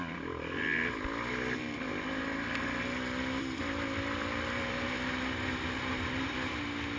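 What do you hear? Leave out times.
Dirt bike engines.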